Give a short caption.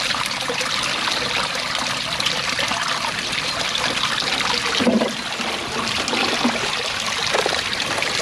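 Shallow creek water trickling and splashing steadily around a plastic barrel set in the stream as a ram pump intake.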